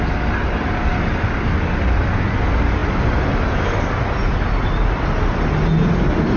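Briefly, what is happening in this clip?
City street traffic.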